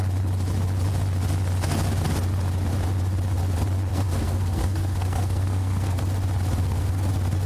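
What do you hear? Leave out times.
Car engine idling steadily, heard from inside the stripped-out cockpit as a loud, even low hum.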